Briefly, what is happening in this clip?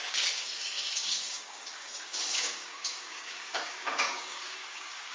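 Bathtub faucet turned on, water gushing into the tub in a steady rush that starts abruptly, with a few louder splashes along the way.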